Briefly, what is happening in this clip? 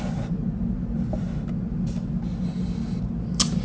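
Plastic model railway building being handled and moved on a tabletop.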